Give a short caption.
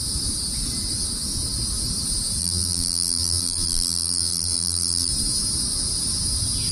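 Cicadas singing in a steady, continuous high-pitched drone.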